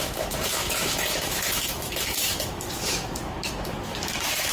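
Plastic snack bag crinkling and crackling in the hands as it is worked open, in quick irregular clicks that grow busier near the end.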